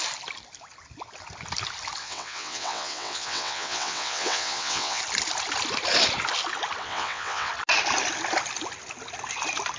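A shoal of tilapia splashing and churning at the pond surface in a feeding frenzy: a dense, steady patter of small splashes that builds up about one and a half seconds in.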